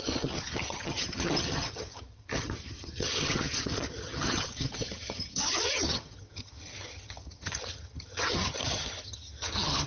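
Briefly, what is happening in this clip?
A fabric backpack being handled and rummaged through: rustling and knocking in irregular bursts with short pauses, and a zipper being pulled.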